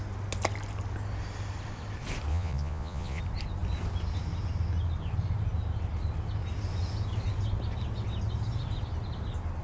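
Outdoor ambience: a steady low rumble with a few short, high bird chirps and a couple of light clicks near the start.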